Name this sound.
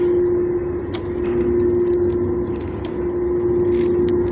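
machine hum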